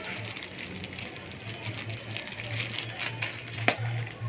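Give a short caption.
Plastic wrapping on packed saris rustling and crinkling as the packs are handled.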